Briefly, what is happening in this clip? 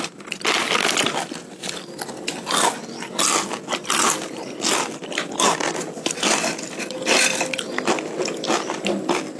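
Close-miked crunching and chewing of crispy fried macaroni snack: many short, irregular crunches as mouthfuls are bitten and chewed.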